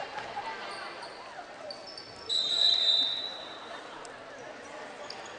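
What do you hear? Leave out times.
Volleyball gym ambience between rallies: crowd chatter and scattered light knocks of a volleyball bouncing on the hardwood floor.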